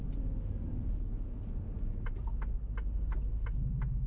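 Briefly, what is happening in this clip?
Semi-truck driving, its engine and road noise making a steady low rumble.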